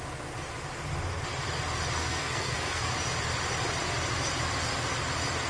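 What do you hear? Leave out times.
Kitakinki Tango Railway diesel railcar pulling into the station.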